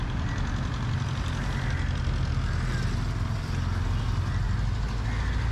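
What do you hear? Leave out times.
Steady rumble of road traffic passing on the street, with no speech over it.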